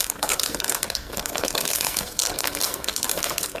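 Foil wrapper of a glazed curd-cheese bar (glazed syrok) being peeled open and crinkled by hand: a dense, irregular run of small crackling rustles.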